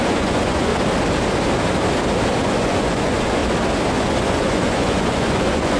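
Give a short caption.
A fast river running white over rapids: a steady, even rush of water with no breaks.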